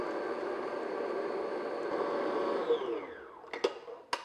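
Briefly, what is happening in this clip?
Electric stand mixer with a paddle attachment beating butter and sugar batter, its motor running at a steady pitch.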